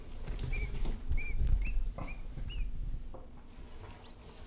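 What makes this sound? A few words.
quail chick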